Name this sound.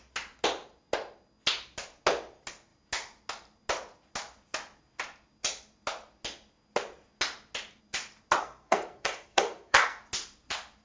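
hand clapping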